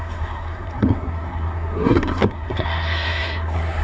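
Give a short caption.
Wooden beehive boxes and bricks being handled, lifted and set down: a string of irregular knocks, clunks and scrapes, with a steady low rumble underneath.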